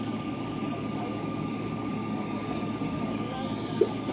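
Cabin noise inside a Boeing 777-200ER taxiing: a steady low rumble of the engines at taxi power with a constant high whine over it. A single short, sharp knock about four seconds in.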